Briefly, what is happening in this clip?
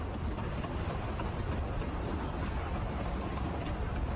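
Loud steady rumble and rushing of a moving fairground ride, with wind buffeting the phone's microphone as it goes round.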